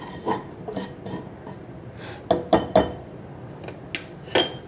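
A spatula knocking and scraping in a non-stick wok, giving sharp clinks: a quick cluster about two and a half seconds in and two more near the end, the last one ringing briefly. Meanwhile fenugreek and cumin seeds are starting to crackle in the hot oil.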